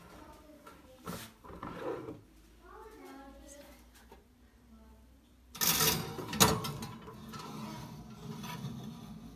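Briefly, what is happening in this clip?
Clatter and knocks of a glass baking dish and oven rack being handled at an oven.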